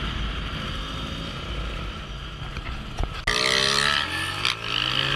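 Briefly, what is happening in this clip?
Motorcycles riding: a steady run of engine and wind noise.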